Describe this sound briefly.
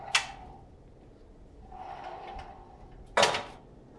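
A metal entrance gate being worked. A latch clicks and the gate scrapes open.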